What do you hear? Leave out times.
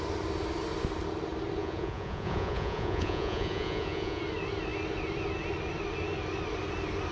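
Radio-controlled Volvo 6x6 articulated dump truck running with a steady motor whine as its bed tips up and the sand load slides out.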